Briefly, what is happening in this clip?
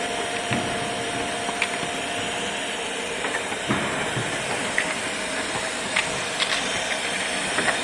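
Five-colour pad printing machine with part extractor running: a steady hiss with scattered, irregular clicks and knocks from the machine's moving heads and fixtures.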